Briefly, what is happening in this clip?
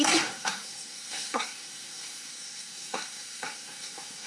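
Light clicks and scrapes of a utensil against a frying pan and plate as fried onions are served, over a steady faint sizzle of frying.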